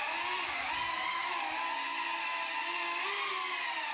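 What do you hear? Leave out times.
Small FPV quadcopter's electric motors whining as it flies on broken propellers, the pitch rising and falling constantly with the throttle.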